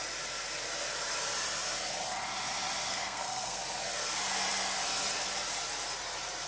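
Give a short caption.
Hand-held hair dryer running continuously, blowing a dog's wet coat dry: a steady rush of air over a faint motor hum, its tone sweeping slowly a few times.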